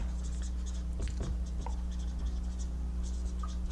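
Dry-erase marker writing on a whiteboard: a quick, irregular run of short strokes as letters are written, over a steady low hum.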